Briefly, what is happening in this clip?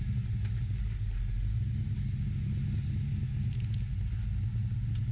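A 4WD's engine running steadily at low speed on a gravel track, with tyres crunching over gravel and stones and occasional sharp clicks.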